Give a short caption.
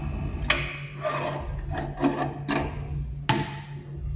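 Metal knocks and clatter of a manual capsule sealing machine's aluminium tray and handle being pulled out and pushed back in, a dozen or so irregular clanks with scraping between them. A steady low hum runs underneath.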